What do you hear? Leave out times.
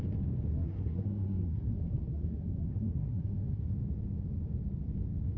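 Steady low rumble of a Boeing 777-200ER's engines and airflow heard inside the rear economy cabin as the jet climbs out shortly after takeoff.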